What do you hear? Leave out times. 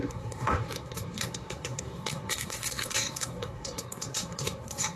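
Hard plastic surprise-ball capsules handled by hand: scattered sharp clicks and knocks of the plastic shells, with stretches of crinkling as the plastic shrink-wrap is torn off and a capsule is pulled open into halves.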